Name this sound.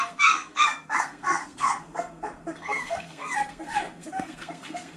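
puppy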